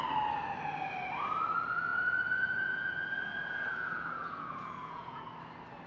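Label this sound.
siren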